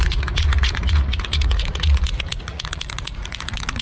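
Aerosol spray paint can (Rust-Oleum Trim and Bumper) being shaken, its mixing ball rattling inside in rapid, irregular clicks to mix the paint before spraying.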